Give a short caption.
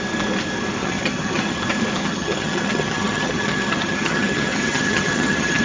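00 gauge model train running along the track, its small electric motor humming with a steady whine and its wheels ticking over rail joints.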